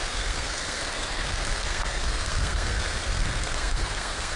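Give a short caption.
Steady rain falling on a shallow pool: an even hiss dotted with many sharp drop ticks, over a low rumble.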